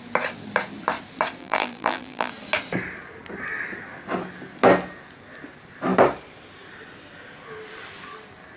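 A spoon scraping and knocking against a metal pan in quick, even strokes, about three a second, as hot caramel with nuts is scraped out onto foil. The strokes stop about two and a half seconds in, and two louder single knocks follow just over a second apart.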